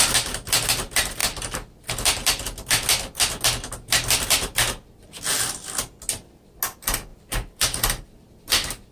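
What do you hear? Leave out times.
1967 Smith Corona Corsair portable manual typewriter being typed on.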